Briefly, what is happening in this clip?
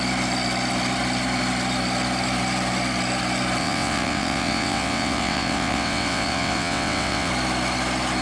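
Compact Kubota tractor's diesel engine running at a steady, even speed as the tractor works slowly between crop rows.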